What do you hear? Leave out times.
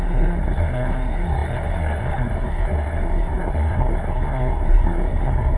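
Steady engine and road noise inside a moving car's cabin, with a constant low rumble.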